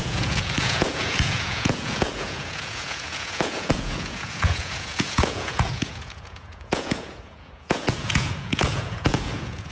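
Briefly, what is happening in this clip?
Professional aerial fireworks display.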